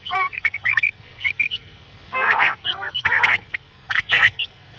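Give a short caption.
Quail calling over and over in quick runs of short, sharp notes with brief pauses between runs. It is a recorded quail call of the kind played to lure quail in for hunting.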